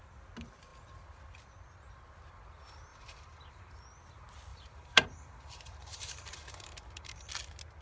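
One sharp knock about five seconds in, by far the loudest sound, with a smaller thud about half a second in, over a steady low rumble and soft rustling.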